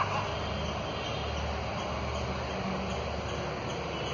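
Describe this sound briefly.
Outdoor ambience.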